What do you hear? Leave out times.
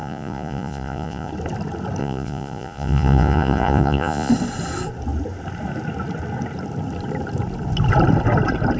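Scuba diver's regulator breathing, heard underwater.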